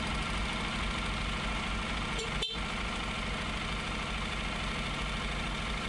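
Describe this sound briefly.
Honda NC700S's 670 cc parallel-twin engine idling steadily.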